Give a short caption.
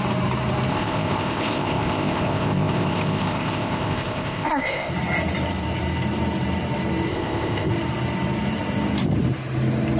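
Metal lathe running while a spiral-fluted drill in the tailstock bores into the face of the spinning metal blank: a steady machine hum with cutting noise.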